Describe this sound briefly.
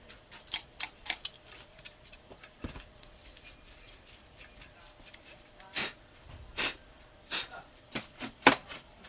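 Scattered light clicks and taps as a CRT television's main circuit board is brushed clean with a paintbrush and handled, over a faint steady hum.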